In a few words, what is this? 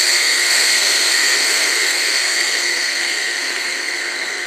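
train air release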